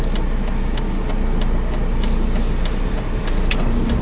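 Car engine and road noise heard from inside the cabin, with regular ticks that fit the turn signal clicking for a left turn.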